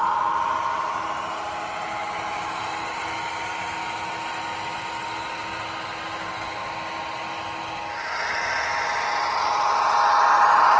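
HO-scale model train running on the layout, its locomotive's motor and gears giving a steady whir. It is softer in the middle and swells louder about eight seconds in as the locomotive passes close.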